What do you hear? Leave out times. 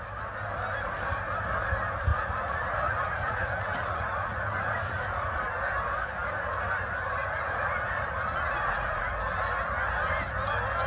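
Hundreds of geese flying overhead, honking.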